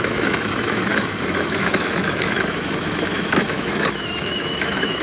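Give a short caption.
Kalee kids' electric ride-on ATV driving over asphalt: its hard plastic wheels give a steady rolling rumble under the whir of its small electric drive motor.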